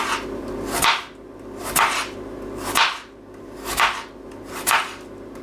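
Chef's knife slicing a peeled raw potato into thin rounds on a plastic cutting board, the blade knocking sharply on the board at the end of each cut, about once a second, seven times.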